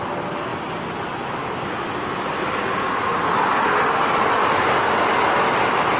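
Steady road traffic noise that swells as a vehicle passes, loudest from about three and a half seconds in.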